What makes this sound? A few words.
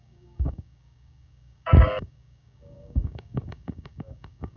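phone button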